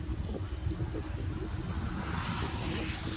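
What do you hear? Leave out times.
Wind buffeting the microphone and tyre noise from an e-bike riding along a wet path, with a steady low hum underneath.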